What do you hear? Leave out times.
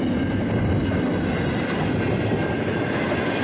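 Container freight train's flat wagons rolling past, a steady rumble with wheel clatter on the rails and a steady high ringing over it.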